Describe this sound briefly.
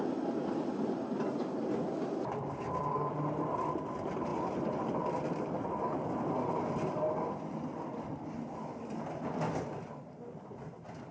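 Narrow-gauge train running on the rails: a steady rumble of wheels on track.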